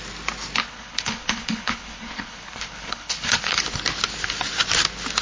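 Packaging bags crinkling and crackling as they are handled, in scattered soft clicks that grow busier and louder about three seconds in.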